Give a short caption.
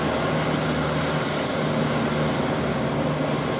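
Airbus EC135 helicopter's twin turbine engines and rotors running.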